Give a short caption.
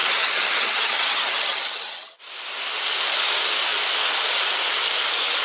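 HO scale model diesel streamliners (Santa Fe F units and PAs) running together on a carpeted oval layout, giving a steady rushing hiss of metal wheels on rail and small motors.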